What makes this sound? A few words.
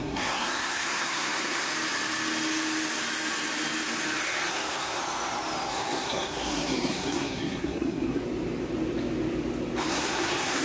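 power drill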